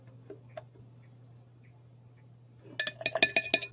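A metal spoon clinking against a ceramic mug: after about three seconds of near-quiet, a quick run of about ten sharp clinks with a short ring in the last second.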